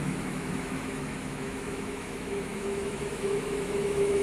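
Parked coach bus idling with a steady hum; a higher drone in it grows louder from about two seconds in.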